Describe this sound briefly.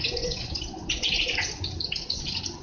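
Papri dough disc frying in hot ghee in a pan.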